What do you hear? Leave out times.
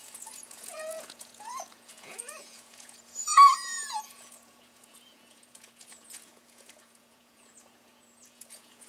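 Dogs greeting with whines and yips.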